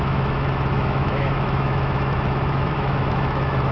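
Piper PA-28 light aircraft's piston engine and propeller droning steadily in cruise flight, heard loud from inside the cabin, with a deep even hum under it.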